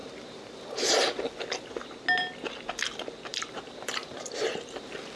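Close-up eating sounds of a man eating stir-fried udon noodles with chopsticks: quiet chewing, with a louder noisy mouthful about a second in and a few light clicks and ticks scattered through.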